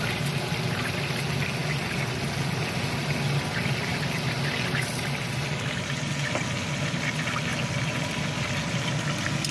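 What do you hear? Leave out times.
Marinated steak sizzling in oil and its own juices in a frying pan: a steady bubbling fizz with many small crackles and pops.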